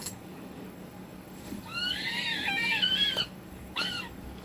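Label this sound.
eagle owl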